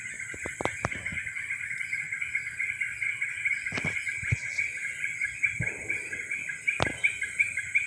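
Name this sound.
wildlife chorus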